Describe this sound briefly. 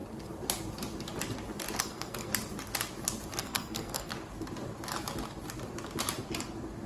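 Foil-lined plastic snack packet crinkling and rattling as dried seaweed flakes are shaken out of it, in irregular sharp clicks and crackles.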